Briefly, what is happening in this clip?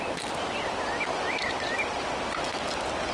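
Riverside outdoor ambience: a steady rushing background with small birds chirping in short repeated phrases now and then.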